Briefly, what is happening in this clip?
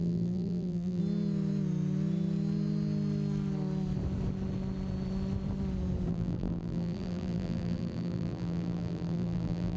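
Quadcopter's electric motors and propellers droning loudly, heard from the camera on board.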